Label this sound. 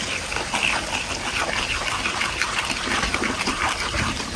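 food preparation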